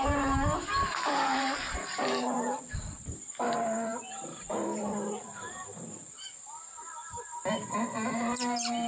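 Wordless human vocal sounds: several short pitched calls in the first half, then one long drawn-out 'aah' held at a steady pitch near the end.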